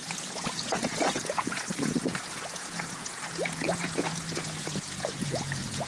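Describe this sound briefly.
Pond water trickling steadily, with scattered small splashes and sucking pops as koi and catfish take floating food pellets at the surface.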